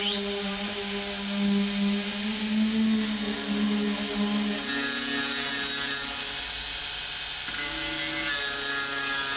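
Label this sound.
angle grinder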